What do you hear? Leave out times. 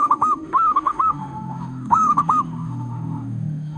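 Zebra dove (perkutut) singing: phrases of rapid staccato cooing notes, repeated with short pauses between them.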